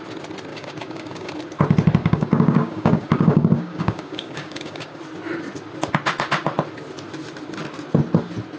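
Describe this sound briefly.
Plastic laser toner cartridge being shaken and tapped while it is refilled with toner: bursts of rapid rattling taps.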